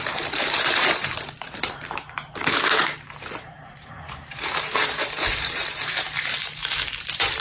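A Lego minifigure blind-bag packet crinkling as it is handled and opened, with a short lull in the crinkling just before halfway.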